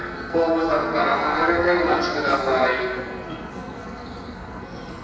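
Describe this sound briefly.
Toei Shinjuku Line subway train approaching and pulling into an underground platform. Its running noise.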